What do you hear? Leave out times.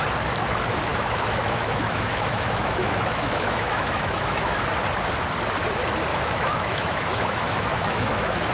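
Water running over the stones of a shallow, rocky stream riffle, a steady, even rush.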